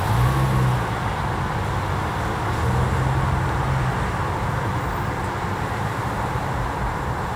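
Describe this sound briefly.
Steady street traffic noise from cars passing by.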